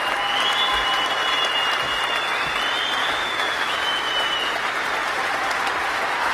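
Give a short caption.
Audience applauding steadily, with a few long, high calls heard over the clapping.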